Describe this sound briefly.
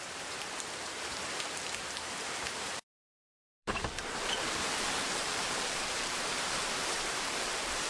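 Heavy rain pouring steadily onto garden foliage and a waterlogged gravel yard.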